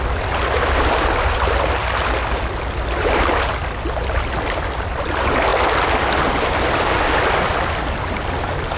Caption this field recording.
Wave and tidal, Wind, Zoom H6 + Rode NT4